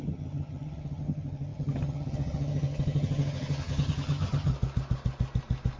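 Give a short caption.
2008 Royal Enfield 350 Bullet's cast-iron single-cylinder engine comes up close.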